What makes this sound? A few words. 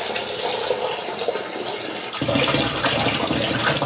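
water tap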